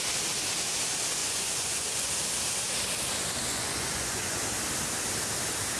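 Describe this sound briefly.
Water pouring steadily over a low stone weir, a continuous rushing hiss.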